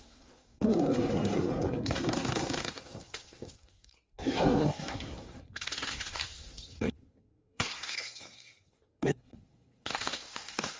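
Glass bottles dropped from a height smash on paving tiles in about five separate crashes, each a sudden shatter that rings on briefly as the glass scatters.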